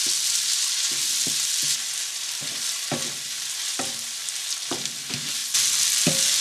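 Chopped tomatoes, onion, ginger and garlic sizzling in oil in a frying pan while being stirred with a wooden spatula, which knocks and scrapes against the pan about once or twice a second. The sizzle eases in the middle and picks up again near the end.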